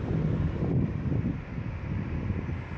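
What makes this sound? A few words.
car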